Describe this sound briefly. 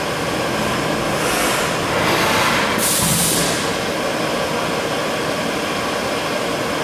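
Haas UMC-750 five-axis machining centre running a cut under flood coolant: a steady hiss of coolant spraying over the spindle and the machine's running.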